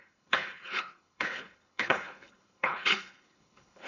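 Chef's knife chopping mushrooms and then sausage on a cutting board: quick, uneven strokes about two a second, each chop trailing off briefly.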